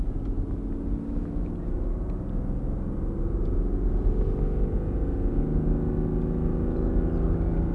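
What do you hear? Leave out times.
Straight-six 6.7-litre Cummins turbo diesel of a Ram heavy-duty pickup, heard from inside the cab, droning steadily with its integrated exhaust brake engaged and holding the truck back on a steep downhill grade without the service brakes.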